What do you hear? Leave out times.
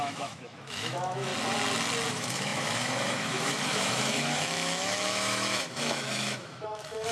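Demolition derby cars' engines revving hard and dropping back over and over, several engines overlapping, as the full-size cars accelerate and ram one another in the dirt arena. The engine note rises and falls without a break, apart from a few brief lulls.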